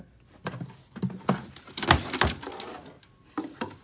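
Black plastic buckets being handled and moved on a bench: a series of hollow knocks and clunks with some scraping, the loudest pair about two seconds in.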